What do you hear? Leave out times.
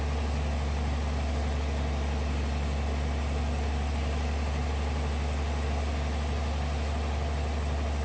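Large band sawmill running as it saws lengthwise through a wide timber slab: a steady, unbroken low hum.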